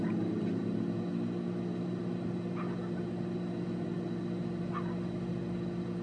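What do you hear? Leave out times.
Steady electric hum from a motor or appliance.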